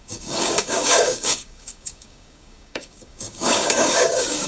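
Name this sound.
hand plane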